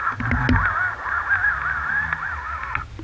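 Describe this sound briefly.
Underwater camera rig on a halibut line, heard from inside the waterproof camera housing.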